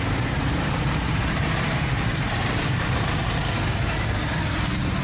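Steady outdoor background rumble with a hiss above it, unbroken throughout, of the kind made by traffic or wind; no meowing is heard.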